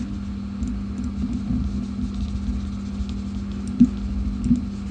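Steady low hum of room noise, with two faint computer-mouse clicks about four seconds in and shortly after.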